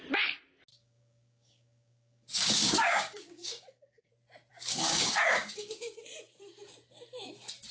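Dog barking: two loud, harsh barks about two seconds apart, followed by softer, lower wavering sounds.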